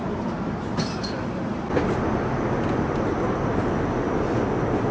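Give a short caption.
Steady cabin noise of an Airbus A350-900 in cruise: an even rushing of airflow and engines.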